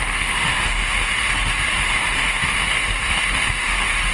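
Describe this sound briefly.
Steady wind and road noise of a car driving at highway speed, an even rushing with a low rumble underneath.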